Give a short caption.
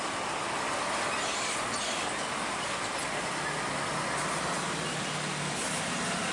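Large box truck driving past at close range: a steady mix of engine and tyre noise over surrounding road traffic.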